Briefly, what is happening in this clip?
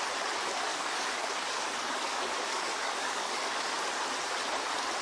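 Small forest brook running, a steady, even rush of water with no breaks.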